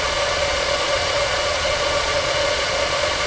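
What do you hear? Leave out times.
Rack-mount server cooling fans running at full speed just after power-on: a steady, loud whoosh with a high whine. The loudest are the disk shelf's (DAS) original fans, which run flat out at start-up and only step down after a couple of minutes.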